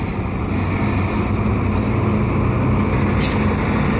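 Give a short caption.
Railpower RP20BD genset switcher and its slug rolling past at low speed, with the diesel gensets' steady low drone growing louder as the locomotive comes closer.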